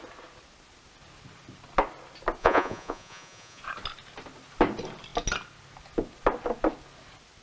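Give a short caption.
A string of short, sharp knocks and clatters in small irregular clusters, about a dozen in all, with quieter gaps between them.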